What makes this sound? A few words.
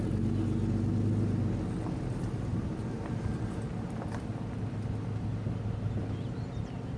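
engine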